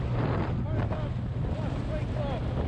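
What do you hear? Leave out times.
Motorcycle engine running at a steady road speed, a constant low hum under heavy wind rush buffeting the rider's camera microphone.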